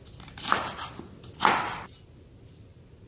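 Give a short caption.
Chef's knife chopping vegetables on a wooden cutting board. A few separate cuts come first.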